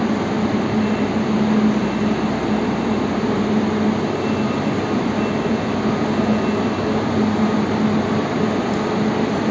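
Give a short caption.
Steady hum of electric commuter trains standing at the station platforms, over the even background noise of a large station hall.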